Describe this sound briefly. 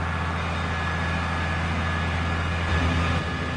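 Scania G 82 M aerial ladder truck's diesel engine running steadily, with a thin whine above it while the ladder's hydraulics work.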